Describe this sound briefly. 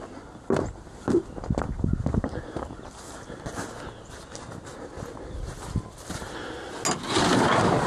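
Footsteps across grass with a few sharp knocks.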